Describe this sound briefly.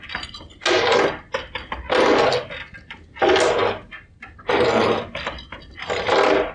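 Long hand-turned pump borer's auger boring lengthwise through an oak trunk, turned by a T-handle.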